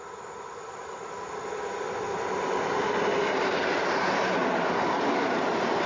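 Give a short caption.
EN71 electric multiple unit approaching and passing close by.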